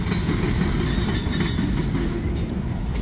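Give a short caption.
Freight train's cars rolling past on the rails: a steady, loud rumble of wheels on track, with a faint squeal of wheels coming and going.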